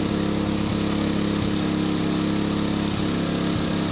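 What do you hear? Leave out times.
Engine of an open-frame portable generator running at a steady speed with an even hum, under load from a fan heater.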